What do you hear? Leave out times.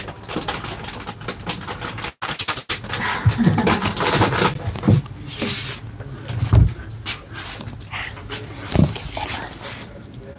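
Dogs panting in irregular bursts, with a faint voice at times.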